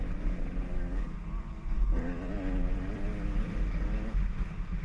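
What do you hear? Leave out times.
Dirt bike engine revving up and down continually as the rider works the throttle on a rough trail.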